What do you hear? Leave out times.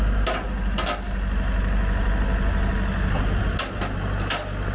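A vehicle engine idling steadily, with several short sharp clicks or knocks over it.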